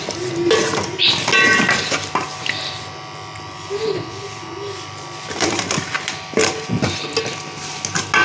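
A spoon clinking and scraping against a metal cooking pot while stirring potato chunks through thick tomato masala, in irregular knocks and scrapes with a quieter pause midway.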